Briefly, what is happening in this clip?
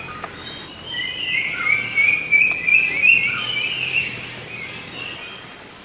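Birds singing in forest.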